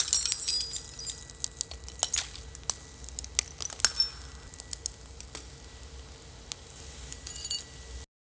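Thin stemmed wine glasses cracking and shattering as hot molten glass drops into them: a dense burst of sharp clinks and high ringing tinkles at first, then scattered cracks and tinkles of breaking glass, with a short cluster again near the end.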